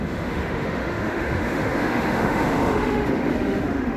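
Street traffic: a car driving past, its engine and tyre noise slowly swelling to a peak about three seconds in, then easing slightly.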